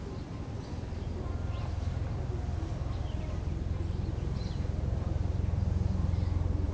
Rue Leconte De Lisle, Réunion - 20180205 0953-1003
20180205_0953-1003 CILAOS concert d'hélicoptère, 6mn30 après le début voici le son de l'hélicoptère "le plus silencieux du monde"!!!
Ces hélicoptères ont du être modifié: ils font bien plus de bruit que devraient faire des EC130B4 normaux, ou bien les pilotes conduisent comme des manches: c'est une énorme nuisance ici bas qui met en danger la flore et la faune.